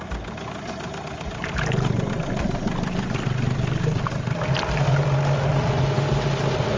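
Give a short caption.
Yamaha 15 hp outboard motor running in a water tank, driving a 3D-printed wooden propeller.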